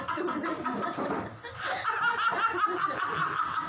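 People laughing together, a man's laugh among them. The laughter drops off briefly about one and a half seconds in, then picks up again.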